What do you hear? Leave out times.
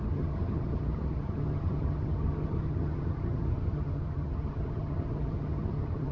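Steady road and engine noise heard inside a car cruising on a highway: an even low rumble with a faint hum above it.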